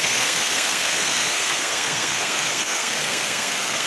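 Floodwater rushing past steadily: an even, unbroken hiss of fast-flowing water.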